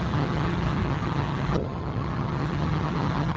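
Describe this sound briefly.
City street traffic with diesel buses driving past, their engines giving a low rumble under the road noise.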